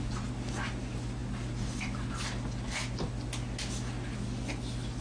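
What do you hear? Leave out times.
Yorkshire terrier and German Shorthaired Pointer play-fighting: scattered short scuffling noises.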